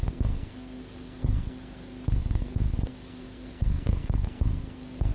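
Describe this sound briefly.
A steady low hum with a dozen or so short, dull low thumps coming in irregular clusters.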